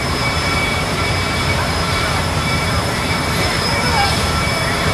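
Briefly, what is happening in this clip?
Reading T1 No. 2102, a 4-8-4 steam locomotive, rolling slowly past: a steady low rumble with a thin, steady high squeal over it.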